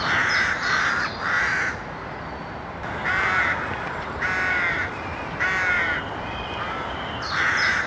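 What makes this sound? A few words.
crow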